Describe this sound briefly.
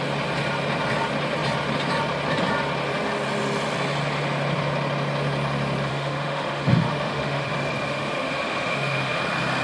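A skid-steer loader's engine runs throughout, its pitch dropping and rising as the machine works the snow.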